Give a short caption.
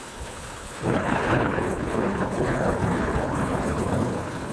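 Heavy rain pouring steadily onto a street.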